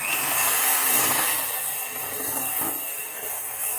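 Electric hand mixer switched on, its motor spinning up with a short rising whine and then running steadily as the beaters whip buttercream in a plastic bowl.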